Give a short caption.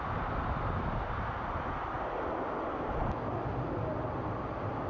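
A waterfall pouring right over the camera: a loud, steady rush of falling water with a heavy low rumble.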